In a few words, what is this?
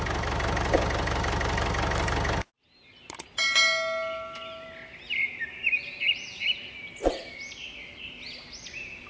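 engine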